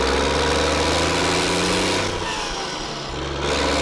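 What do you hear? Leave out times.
Diesel engine of an old Ford cab-over semi truck working hard as it accelerates.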